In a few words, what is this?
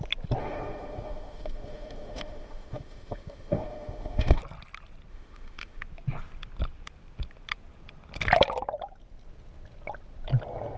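underwater breathing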